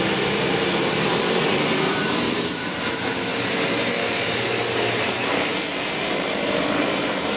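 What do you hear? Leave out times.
A stream of 50 cc two-stroke mopeds and small motorcycles riding past one after another, a mass of buzzing engines. Their pitch rises and falls as each machine revs and goes by.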